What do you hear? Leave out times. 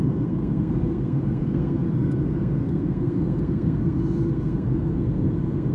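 Jet airliner cabin noise in flight: a steady, mostly deep drone of engines and rushing air, with faint steady tones above it.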